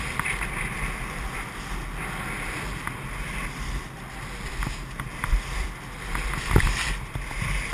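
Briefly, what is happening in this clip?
Skis sliding and scraping over packed, uneven snow, with wind rumbling on the microphone.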